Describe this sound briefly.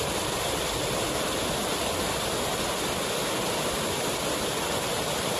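Gyojataki waterfall and the river above it: a steady rush of water pouring over the rock ledge and flowing through the rocky channel.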